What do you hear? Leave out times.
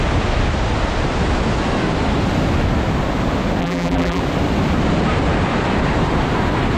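Steady, loud roar of Niagara Falls' whitewater crashing down onto the rocks at the foot of the falls.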